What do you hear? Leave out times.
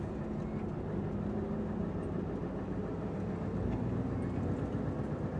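Truck's diesel engine running as the lorry drives slowly, heard from inside the cab: a steady low drone whose pitch shifts slightly.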